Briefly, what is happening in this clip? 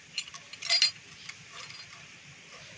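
Scattered metallic clicks and clinks of wrenches, a screwdriver and a feeler gauge working the rocker-arm valve-clearance adjusters of a Mitsubishi 4G13 engine, coming in small bunches with quiet gaps between.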